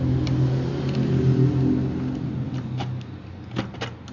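Small sharp clicks of a speaker wire connector being fitted by hand onto a radio's circuit board, over a low steady-pitched hum that swells and then fades out about three seconds in.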